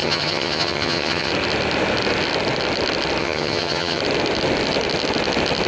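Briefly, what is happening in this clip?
Motorcycle riding at speed, heard from a camera mounted on the moving bike.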